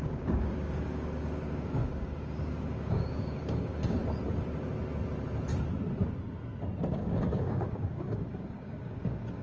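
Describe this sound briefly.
Mack LR garbage truck with a Heil rear loader at work: the diesel engine runs steadily.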